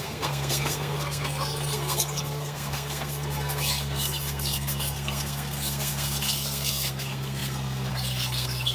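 Dump truck engine running steadily with a constant low hum while the raised tipper bed empties its load of soil, with scattered faint crackles over it.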